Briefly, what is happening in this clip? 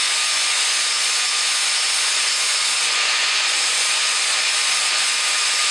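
Corded angle grinder sharpening the edge of a steel lawn mower blade: a steady high motor whine over a harsh grinding hiss.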